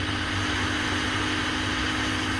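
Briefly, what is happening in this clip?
Motorcycle engine running at road speed with heavy wind rush on the microphone.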